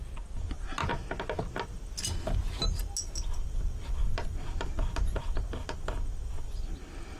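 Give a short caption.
Hand tools and small metal parts clicking, tapping and knocking irregularly against a Stihl 028 chainsaw and the work table while it is being taken apart: screwdriver work on its screws and covers, with light metallic clinks.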